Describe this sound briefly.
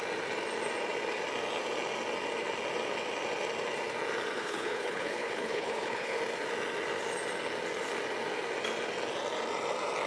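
Acetylene torch with a number 4 tip burning with a steady rushing hiss as it heats scrap sterling silver and casting grain in a crucible to melt them.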